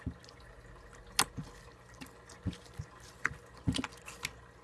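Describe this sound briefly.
Slime being squeezed, folded and stretched by hand, giving irregular sharp wet clicks and pops as trapped air bursts.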